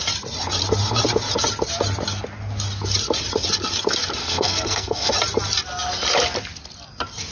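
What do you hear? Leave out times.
Thick steel cleaver being sharpened on a wet clay brick used as a whetstone: repeated rasping scrapes of the blade stroked back and forth.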